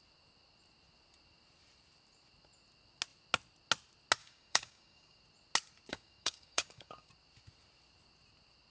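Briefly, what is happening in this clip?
Wood being chopped.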